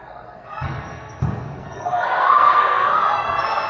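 A volleyball struck in a gym: a dull thud, then a sharp smack about one and a half seconds in. Right after, players and spectators yell and cheer, echoing in the hall.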